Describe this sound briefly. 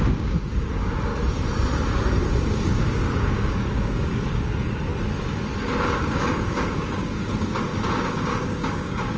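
Freight train rolling past on the rails, a steady noise of wheels and cars on track that slowly grows fainter.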